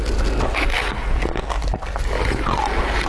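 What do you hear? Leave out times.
Close-miked crunching and chewing of mouthfuls of shaved ice, a dense run of crackles and crunches.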